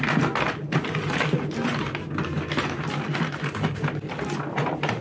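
Plastic courier mailer bag crinkling and rustling as it is cut and pulled open by hand, in irregular crackles and clicks.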